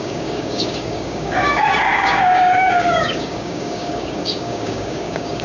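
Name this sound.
rooster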